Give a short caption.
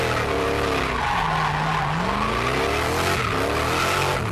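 A drift car's engine revving up and down through the slides, with the tyres skidding, heard from inside the cabin.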